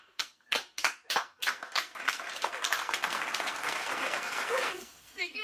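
Hand clapping: a few separate claps about three a second, then quickening into fast clapping that runs together for about three seconds and stops, with laughter near the end.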